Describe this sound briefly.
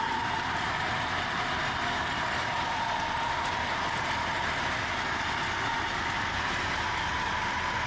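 1970 Chrysler Imperial's 440 cubic-inch V8 running steadily, recorded through a phone's microphone. A high whine over the engine sound makes it sound like a broken turbine engine, which the owner puts down to the poor recording equipment.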